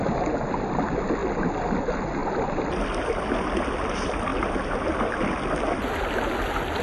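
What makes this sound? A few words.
river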